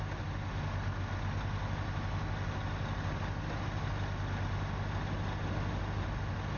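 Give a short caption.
Engine of a REED A30HP trailer concrete pump running steadily at a constant speed while pumping concrete, a low, even drone.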